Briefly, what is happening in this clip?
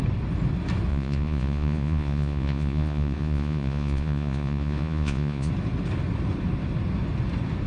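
Steady low rumble of cabin noise inside an Airbus A340 during its landing approach: engine and airflow noise, even in level throughout.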